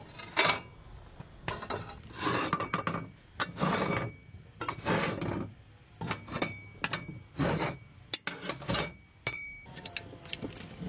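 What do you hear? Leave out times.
Kitchenware clinking and knocking: a quick run of separate knocks and scrapes, some ringing briefly like glass or metal.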